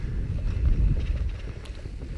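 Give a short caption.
Mountain bike riding a dirt and rock trail: wind noise on the microphone and tyre rumble, with scattered knocks and rattles as the bike rolls over roots and stones.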